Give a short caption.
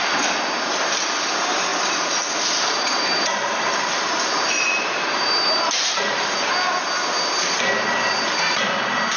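CNC hydraulic die forging hammer striking red-hot steel in closed dies to forge connecting rods.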